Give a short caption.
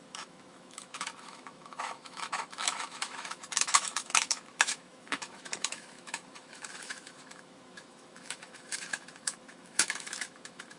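Red-handled shears snipping through the thin wall of a plastic drink bottle, with the plastic crackling and clicking in quick bursts. Between bursts come short pauses, and the cut flaps crinkle as they are bent by hand.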